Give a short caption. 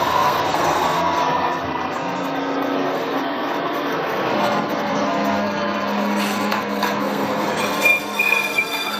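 Siemens-Duewag SD-400 light rail car running slowly on curved track with a steady low hum.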